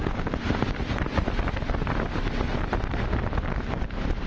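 Wind buffeting the microphone on a moving tow boat, over the steady noise of the boat running and water rushing past.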